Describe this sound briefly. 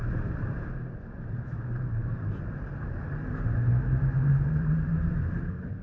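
Outdoor street traffic: a steady rumble and hiss.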